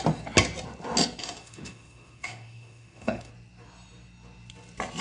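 A metal utensil clinking and scraping against a steel pan as chicken pieces are turned in thick masala: about six irregular knocks, with a longer scrape near the end, over a low steady hum.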